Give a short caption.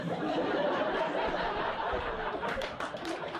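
Audience laughing in a comedy club.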